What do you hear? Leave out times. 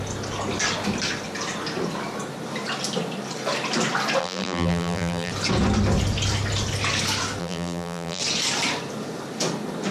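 Washing dishes by hand at a kitchen sink: water splashing steadily.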